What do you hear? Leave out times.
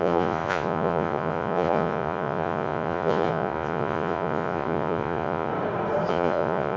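Running sound inside a Hokuetsu Express HK100 electric railcar moving along the line: a steady rumble of wheels on rail.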